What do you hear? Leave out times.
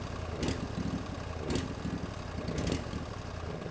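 A freshly rebuilt Briggs & Stratton Intek I/C 20 HP V-twin engine running steadily at idle on its first test run.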